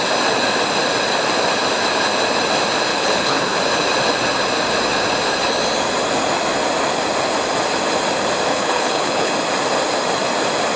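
Two Coleman Gold Bond 200A pressure lanterns burning with a steady, even hiss, their founts pumped up. The flames are running smoothly, not pulsing.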